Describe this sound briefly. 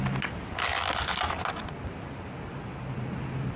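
Clear plastic blister packaging crackling and clicking as it is handled.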